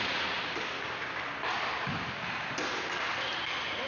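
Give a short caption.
Ice hockey practice in an indoor arena: about half a dozen sharp hits of pucks off sticks and boards.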